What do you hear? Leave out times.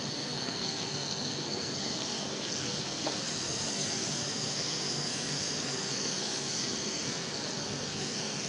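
Small toy quadcopter in flight, its motors and propellers making a steady high whine that wavers slightly in pitch.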